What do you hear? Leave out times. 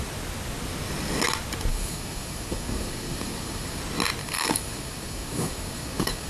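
Thin metal rods pressing down through kinetic sand, their tips clicking and clinking against the glass plate beneath.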